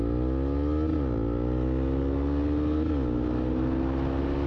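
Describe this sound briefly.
Honda XR250 Tornado single-cylinder four-stroke engine breathing through an aftermarket Protork 2 exhaust, accelerating hard.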